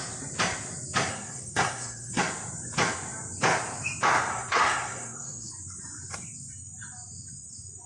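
Bolo knife shaving the rind off a young jackfruit in quick regular strokes, about ten of them at under two a second, the last few the loudest, stopping about four and a half seconds in. A steady high insect buzz runs behind.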